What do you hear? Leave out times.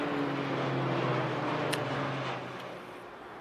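A formation of EC-120 Colibri helicopters flying past, the engine and rotor whine swelling.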